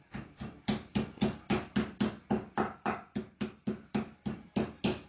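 Meat mallet pounding slices of raw meat flat on a wooden chopping board to make zrazy: a steady run of about twenty blows, roughly three or four a second.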